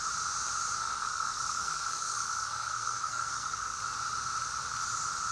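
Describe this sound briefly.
Dense chorus of Brood V periodical cicadas: a steady, unbroken droning whine.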